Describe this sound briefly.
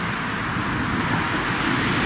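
Wind buffeting a camera's built-in microphone: a steady rumbling rush with no distinct beats or tones.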